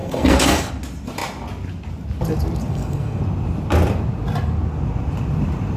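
Metal kitchenware being handled: a pot lid and spoon scraping and knocking against a stainless-steel sink and pot. There is a loud scrape just after the start, a click about a second later, and a short knock about four seconds in.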